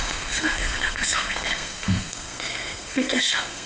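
A woman talking softly, close to a whisper, over the rumble and small clicks of a handheld camera being carried, with a short spoken "așa" near the end.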